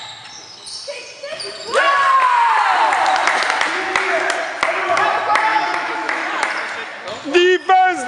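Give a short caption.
Basketball game in a sports hall: spectators shouting and chanting, with the ball bouncing on the court.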